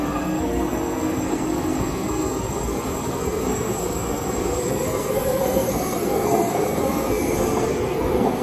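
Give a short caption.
Taipei Metro train approaching through the tunnel and pulling into an underground platform.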